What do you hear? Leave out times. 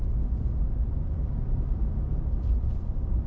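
Steady low rumble of road and engine noise inside the cab of a 2023 Nissan Frontier PRO-4X driving along while towing a trailer.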